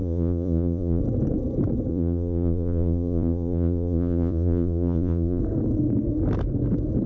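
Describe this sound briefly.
Lego train's electric motor and wheels running along plastic track, heard from on board the locomotive: a steady rumble with a wavering hum and a few sharp clicks along the way.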